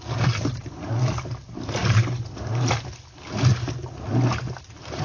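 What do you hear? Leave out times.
Electrolux LDD16 16 kg top-load washing machine agitating on the extra-low water level.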